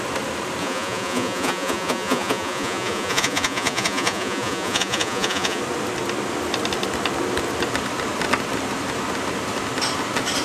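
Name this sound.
machine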